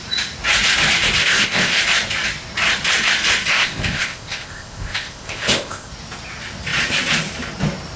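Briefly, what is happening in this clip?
Compressed air hissing in several bursts from shop air lines and air tools, with sharp metallic clicks and knocks in between.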